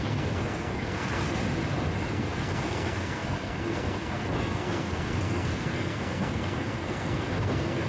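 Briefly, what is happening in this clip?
Grain hopper wagons of a freight train rolling slowly past, their wheels clacking irregularly over the rail joints.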